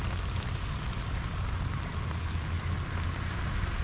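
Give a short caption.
Steady rain falling, a soft hiss with fine patter, under a low wind rumble on the microphone.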